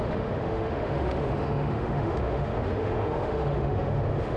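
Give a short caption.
Jet kayak's motor running steadily under way, holding an even pitch.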